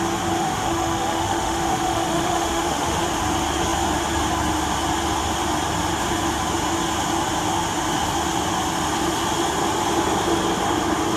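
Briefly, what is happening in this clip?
Presoil E-1000 soybean extruder running under load, its large electric motor and screw barrel making a steady, continuous machine drone with a constant hum.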